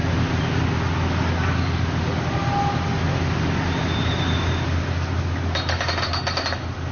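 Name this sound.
boat engine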